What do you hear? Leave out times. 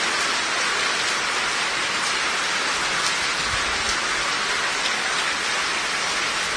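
Heavy rain pouring onto flat rooftops, a steady, even hiss.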